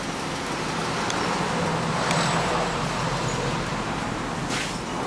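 Honda NSR250R's two-stroke V-twin idling steadily through a Dog Fight R aftermarket exhaust, swelling a little in the middle.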